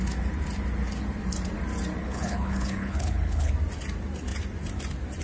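A small blade scraping gel out of a cut aloe vera leaf: a run of faint, irregular scraping strokes over a low steady hum.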